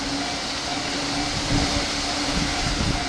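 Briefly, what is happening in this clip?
A level-crossing warning bell rings in a steady repeating pattern while electric commuter trains pass.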